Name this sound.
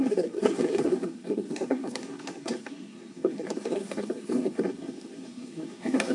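cordless drill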